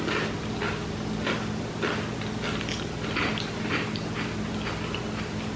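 Crunchy candy-coated chocolates (M&M's) being chewed, a string of faint, irregular crunches over a steady low hum.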